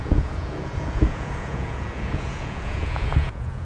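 Wind on an outdoor microphone: a steady low rumble and haze, with three short low thuds.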